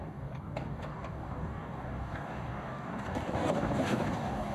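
Road traffic noise, with a passing vehicle swelling louder about three seconds in.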